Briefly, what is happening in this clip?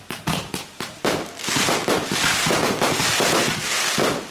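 Fireworks display.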